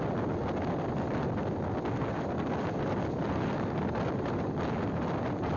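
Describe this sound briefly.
Loud, steady wind noise on a microphone held outside the window of a moving passenger train, over the constant running rumble of the coach on the track.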